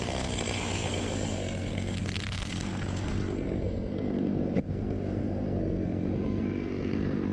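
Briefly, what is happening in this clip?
Gas chainsaw cutting into a tulip poplar trunk: it runs at a steady high pitch.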